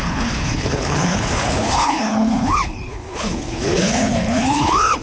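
FPV quadcopter's brushless motors and HQProp Ethix P3.5 propellers whining, the pitch sweeping up and down again and again as the throttle changes, over rough wind noise on the onboard camera.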